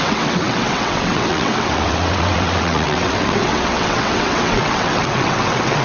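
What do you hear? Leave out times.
Off-road SUV engine running under a loud, steady rushing noise.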